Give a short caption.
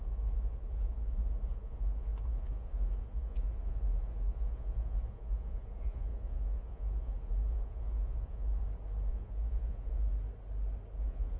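Steady low rumble whose level keeps wavering.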